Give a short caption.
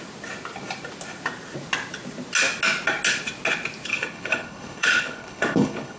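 Irregular light clicks and taps from hands and a screwdriver fastening the plastic motor cover on a mini lathe.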